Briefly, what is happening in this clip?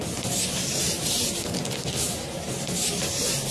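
A brush stirring thick face-mask paste in a small glass bowl: soft wet scraping with scattered clicks against the glass.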